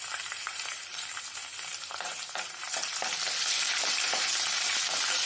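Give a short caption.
Cumin seeds and bay leaves sizzling in hot mustard oil in a clay pot.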